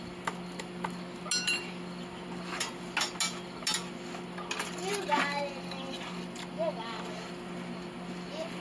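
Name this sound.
metal tongs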